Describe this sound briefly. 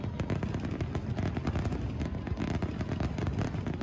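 Aerial fireworks finale: many shells bursting in a rapid, unbroken barrage of loud bangs.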